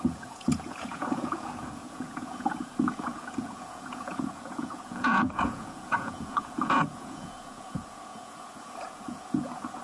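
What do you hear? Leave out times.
Kayak paddles dipping and splashing in a shallow riffling stream, water gurgling and lapping around the hulls.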